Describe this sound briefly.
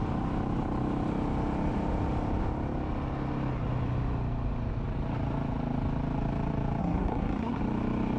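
A KTM motorcycle engine running steadily under way.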